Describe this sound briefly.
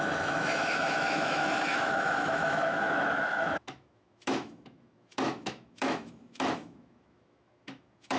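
A hand file scraping in short strokes across the tang of a piece of nickel fret wire.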